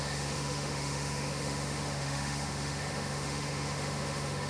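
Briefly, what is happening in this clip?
Fiat 70-66 tractor's four-cylinder diesel engine running.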